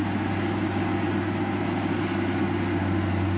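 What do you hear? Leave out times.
Skid loader's engine running steadily at high speed while loading screened dirt into a truck.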